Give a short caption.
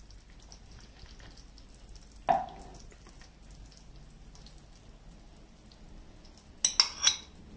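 Metal spoon knocking against the frying pan and a china plate as stuffed peppers are lifted out of their sauce.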